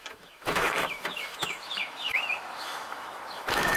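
Jeep Wrangler TJ door unlatched and pushed open with a clunk about a second in, then shut with a loud slam near the end. A bird chirps a few times in between.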